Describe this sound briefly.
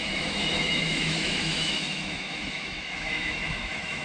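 Container freight train wagons rolling past.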